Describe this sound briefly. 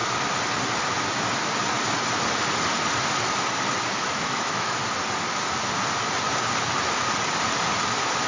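Heavy rain falling steadily, an even, dense hiss at constant strength.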